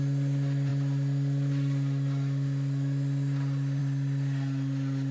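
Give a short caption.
Flexible-shaft rotary tool driven by a small bench-grinder motor, humming at one steady speed as its bit carves a small wooden piece.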